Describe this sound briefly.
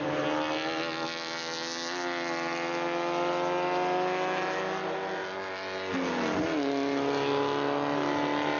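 Racing saloons' engines at full throttle as a pack of cars runs past.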